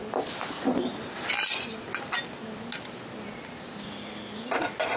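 Light metallic clinks and taps from lightweight camp-stove gear being handled: a handful of separate knocks, with a short cluster near the end.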